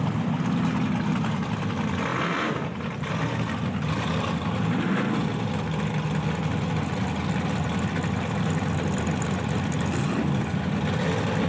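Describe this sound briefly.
Drag-racing Chevy S-10 pickup's engine idling at the starting line with a few short revs.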